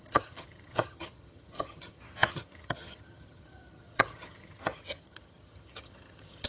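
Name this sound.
water splashing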